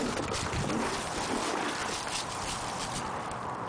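Irregular rustles and light knocks of a cardboard shipping carton and its styrofoam packing strips being handled as the box is opened.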